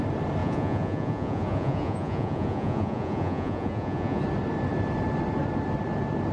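Steady rushing cabin noise of a Boeing 777 in flight, engines and airflow heard from inside the cabin, with a faint thin high whine that fades out about a second in and returns about three seconds in.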